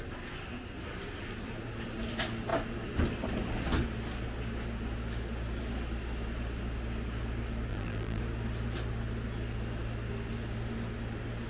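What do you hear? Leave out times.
Steady low hum of a stationary 285 series Sunrise Express sleeper train, with a few sharp metal clanks from work at the coupler between the cars.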